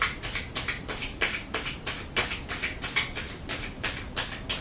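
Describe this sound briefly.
A tarot deck being shuffled by hand.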